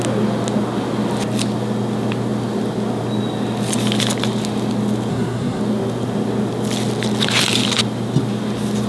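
Soft squishing of softened butter pressed out through a piping bag's metal tip, with a few brief plastic crinkles and clicks, the loudest about seven and a half seconds in, over a steady low hum.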